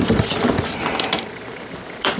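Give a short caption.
Scattered clicks and taps with soft rubbing in between: handling noise from hands working at the roof-mounted antenna base, threading the antenna mast back on.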